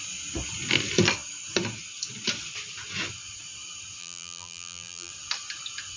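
A few sharp knocks and clatters as a frying pan and oil bottle are handled on a gas stove, over a steady hiss. Then olive oil is poured into the empty pan, with a few light ticks near the end.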